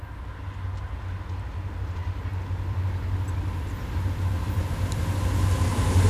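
EMD SD50 diesel-electric locomotive approaching at the head of a train, its 16-cylinder two-stroke diesel engine giving a low rumble that grows steadily louder as it nears.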